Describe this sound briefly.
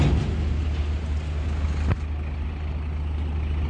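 Diesel coach bus running in low gear as it drives slowly up a ferry's steel loading ramp, a steady low engine rumble throughout, with a few short hisses of air brakes along the way.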